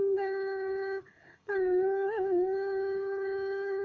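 A woman humming without accompaniment: two long, steady held notes with a short pause between them.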